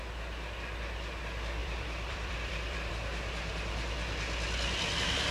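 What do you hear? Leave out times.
Class 52 'Western' diesel-hydraulic locomotive, its twin Maybach V12 engines under power, approaching, passing close and drawing away.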